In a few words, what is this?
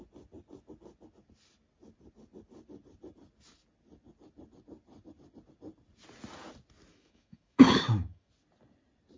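pencil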